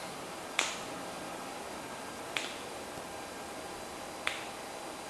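Toe joints popping as a chiropractor manipulates a patient's toes one by one: three short, sharp clicks about two seconds apart.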